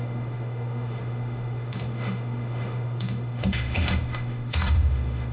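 Computer keyboard keystrokes, scattered at first, then a quick run of keys just before four seconds and one hard, loud keystroke with a low thump about four and a half seconds in, over a steady low hum.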